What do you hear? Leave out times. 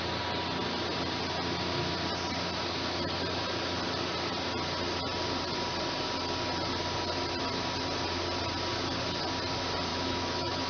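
2013 Hwacheon T2-2T-YSMC twin-spindle CNC lathe running behind its closed doors: a steady mechanical hum with a constant whine.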